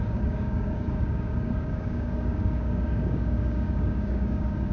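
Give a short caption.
Ferry's engines running steadily while the vessel is underway.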